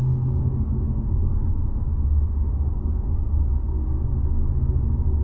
Molėtai, Lithuania, a sculpture
metallic sculpture of a fish on a bank. geophone recording: town in low frequencies
Utenos apskritis, Lietuva, 24 June